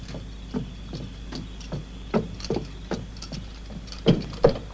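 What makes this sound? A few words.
footsteps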